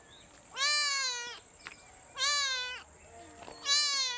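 Young white Persian kitten meowing three times, each meow loud, rising and then falling, about a second and a half apart.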